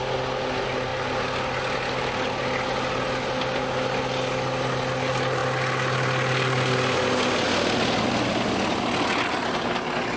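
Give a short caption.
BR Sulzer 'Peak' class diesel locomotive, with a twin-bank twelve-cylinder engine, working hard under load as it hauls a train of coaches round a curve, its engine growing steadily louder as it approaches.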